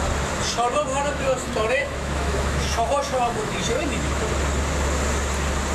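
A man speaking in short phrases with pauses, over a steady low hum and background noise.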